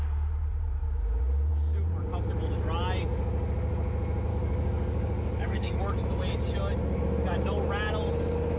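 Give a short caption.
A custom 1976 Ford Bronco's 351 Windsor V8 running as it drives along the road, heard from inside the cab.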